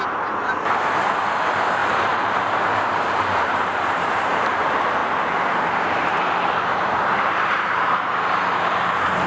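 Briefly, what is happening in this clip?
Steady traffic noise from nearby roads.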